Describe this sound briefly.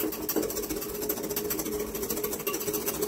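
Small wire hand whisk beating instant coffee, sugar and water in a ceramic mug.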